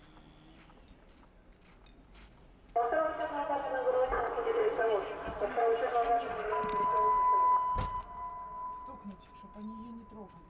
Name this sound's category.
Soundscapes > Urban